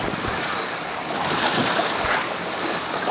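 Wind buffeting the microphone over the wash of sea water around the boat, with scattered low thumps from the gusts.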